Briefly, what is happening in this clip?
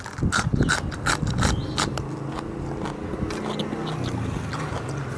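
Crisp crunching and chewing of raw green vegetables, close to a clip-on microphone.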